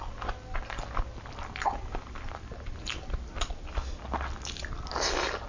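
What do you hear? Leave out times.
Close-miked chewing and biting of chicken curry with rice eaten by hand: a steady run of wet mouth clicks and smacks.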